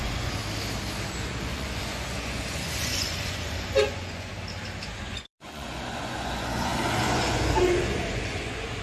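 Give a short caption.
Heavy trucks loaded with sugarcane driving past, their engines making a steady low rumble.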